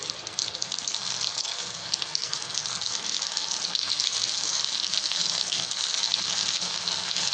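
Flour-coated mandeli (golden anchovy) deep-frying in hot oil: a steady sizzle with fine crackling that grows gradually louder as the fish fry.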